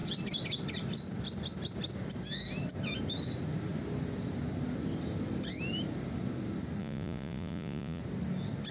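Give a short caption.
Male red siskin singing in bursts of fast twittering trills and chirps.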